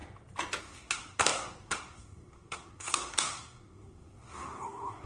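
Sharp plastic clicks and knocks as a polymer airsoft sniper rifle is handled and a part is pushed into it: about ten irregular clicks over the first three and a half seconds, then they stop.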